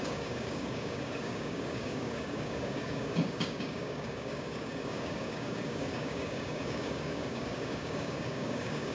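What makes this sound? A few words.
mask machine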